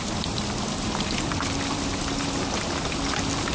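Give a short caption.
Starch-coated mackerel pieces deep-frying in hot oil.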